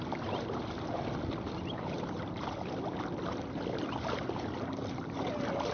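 Legs wading through shallow water, a steady sloshing and splashing with each stride.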